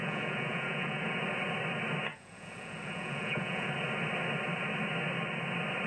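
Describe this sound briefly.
Steady static hiss from a radio transceiver's receiver on the 11-metre band in upper sideband, with the sound cut off above about 3 kHz by the narrow filter.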